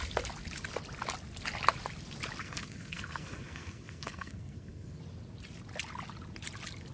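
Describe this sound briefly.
Hands squelching and sloshing through shallow mud and water, with many small irregular wet splashes and smacks.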